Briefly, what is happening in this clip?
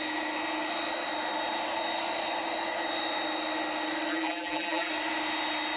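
Airbus A310-304's General Electric CF6-80C2 turbofans running at low taxi power as the airliner taxies. It is a steady jet whine, with high tones over a broad hiss.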